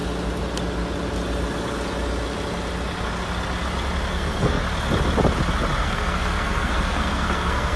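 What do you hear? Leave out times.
Large radio-controlled hydraulic excavator at work.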